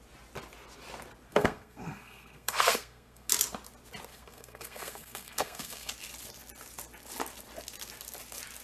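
Plastic wrapper of a Panini Prizm football card pack being crinkled and torn open, in a series of short crackles, with a sharp knock about one and a half seconds in.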